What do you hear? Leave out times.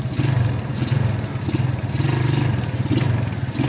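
Tricycle's motorcycle engine running steadily under load on a rough dirt road, heard from the sidecar.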